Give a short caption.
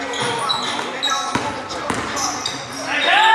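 Live pickup basketball on a hardwood gym court: the ball bouncing, sneakers squeaking and players shouting.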